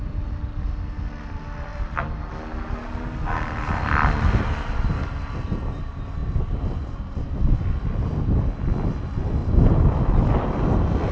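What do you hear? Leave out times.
Electric Align T-Rex 600 RC helicopter in flight.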